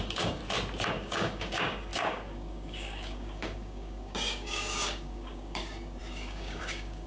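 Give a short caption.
Chef's knife chopping a white onion on a wooden chopping board.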